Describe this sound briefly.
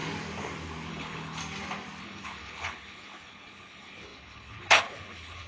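A vehicle passing on the road.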